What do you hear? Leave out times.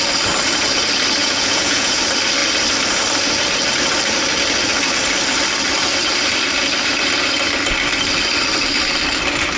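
Belt-driven metal lathe running while a cutting tool turns down a steel workpiece.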